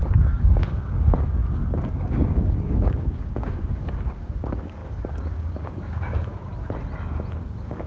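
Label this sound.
footsteps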